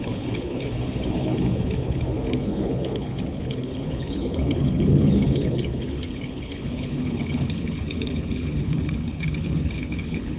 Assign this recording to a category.
Soundscapes > Nature